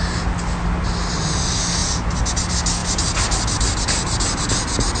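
Felt-tip marker rubbing on flip-chart paper as a line is drawn over and over, a run of short scratchy strokes that come thicker from about two seconds in.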